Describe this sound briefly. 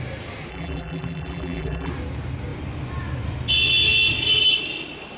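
Steady rumble of road traffic.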